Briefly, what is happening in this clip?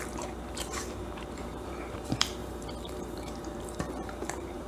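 Close-miked eating: a fork clinking and scraping on a plate while shepherd's pie is chewed, with many short, irregular clicks and mouth sounds over a faint steady hum.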